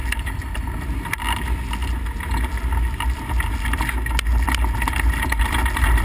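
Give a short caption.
Midget race car engine running, heard from the onboard camera in the cockpit.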